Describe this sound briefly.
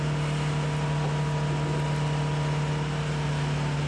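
Log truck's diesel engine running at steady revs, a loud, even low drone that holds one pitch throughout.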